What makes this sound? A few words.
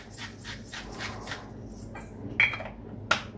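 spice grinder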